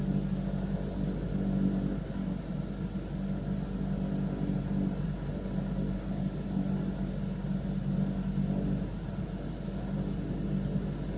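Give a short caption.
Twin PT6A turboprop engines of a de Havilland Canada DHC-6-300 Twin Otter, heard from inside the cabin while the aircraft taxis: a steady low propeller drone with a thin high turbine whine above it.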